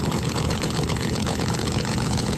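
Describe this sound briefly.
Drag-race engines running at a rough, steady idle, including a split-window Corvette drag car, as the cars stage.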